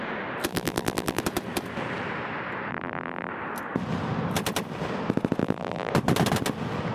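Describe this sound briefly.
Several belt-fed M240-type machine guns firing rapid bursts on a firing line, the bursts from different guns overlapping almost without a break.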